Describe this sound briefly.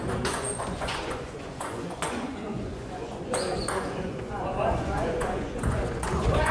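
Table tennis ball being hit by bats and bouncing on the table during a doubles rally: a string of sharp, irregularly spaced clicks.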